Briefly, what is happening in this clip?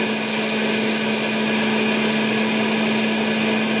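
Electric circular saw running steadily at speed, a steady motor whine, while a steel umbrella-rib wire is pressed against the spinning blade to grind its tip to a fine point.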